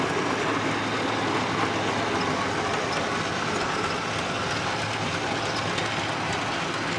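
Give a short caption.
Model railway locomotive running along the track.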